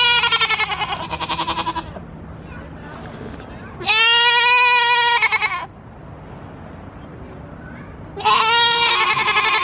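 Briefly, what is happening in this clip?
Goats bleating.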